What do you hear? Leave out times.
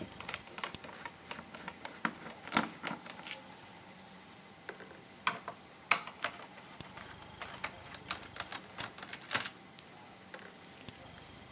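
Scattered light clicks and taps of hands and a small screwdriver on the plastic bottom panel of an MSI gaming laptop as its screws are being removed.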